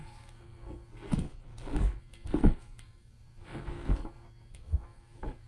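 Cardboard box scraping, rustling and thumping as someone inside pushes and struggles against its walls and flaps to get out, with irregular knocks, the sharpest about two and a half seconds in.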